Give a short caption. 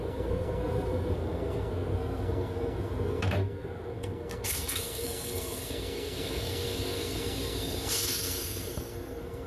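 Steady running rumble of a Long Island Rail Road M7 railcar heard from inside its restroom.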